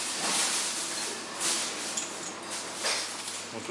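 Kitchen background noise: a steady hiss that swells a few times.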